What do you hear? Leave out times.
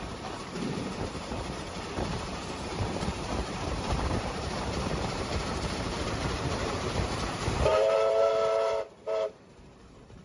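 Steam-hauled train running at speed, with a loud rumble of wheels on rails.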